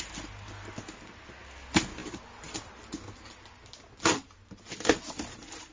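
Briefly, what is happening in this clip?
A cardboard carton being handled and opened on a metal worktop: scattered knocks and bumps of the box and the parts on it, with tearing of the taped cardboard lid and crinkling of the packaging.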